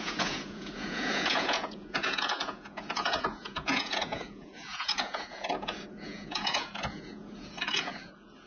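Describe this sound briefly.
Irregular metallic clicks and knocks of hand tools being handled, with some rustling in between.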